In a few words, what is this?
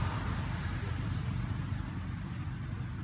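vehicle engine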